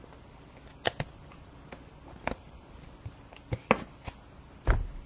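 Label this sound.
card pack wrapper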